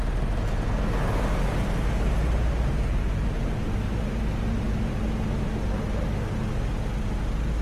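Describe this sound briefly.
Car driving in slow road traffic: a steady low rumble of road and engine.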